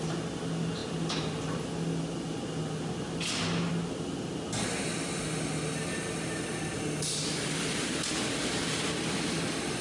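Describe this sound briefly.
Rotary thermoformer running through its cycle: a steady machine hum, several bursts of hiss and several sharp clanks as the clamp frames move round the carousel track.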